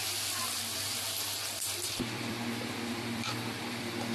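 Sliced onions and garlic sizzling in hot mustard oil in a kadhai, with a light click of the stirring spatula. About two seconds in the sound cuts abruptly to a steady low hum with an occasional click.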